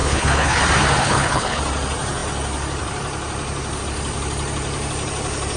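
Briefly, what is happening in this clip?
A broken-down truck's diesel engine revving up.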